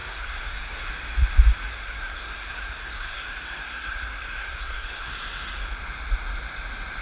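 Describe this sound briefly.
Steady rush of water pouring down a dam's stepped concrete spillway.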